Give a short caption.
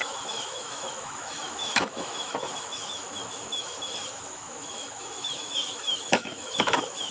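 Scrap lumber pieces knocking as they are picked up and tossed into a plastic bin: several sharp wooden knocks at irregular intervals. Under them runs a steady high insect drone with repeated chirps.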